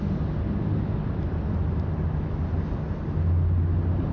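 Low, steady engine rumble that swells briefly about three and a half seconds in.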